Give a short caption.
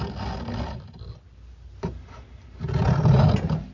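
Cattaraugus 225 Quartermaster knife blade being stroked across a coarse sharpening stone lubricated with WD-40, set at a 20-degree angle guide: five bouts of rasping strokes with a sharp click in some of the pauses between them.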